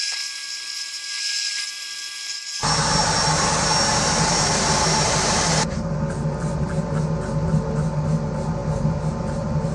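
Wood lathe running with a turned wooden plate on it, a drill-driven foam sanding pad working the spinning plate at first; the sound changes abruptly twice, at about two and a half and five and a half seconds in, with a steady low hum and, near the end, an even repeating pulse.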